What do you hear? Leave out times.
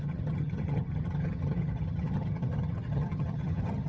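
Hot rod engines running at low speed as the cars drive slowly past, with people talking in the background.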